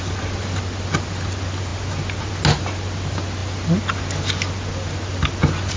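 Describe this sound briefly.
Small wooden pieces of a ROKR marble-run kit clicking and tapping as they are pressed together by hand: scattered faint ticks.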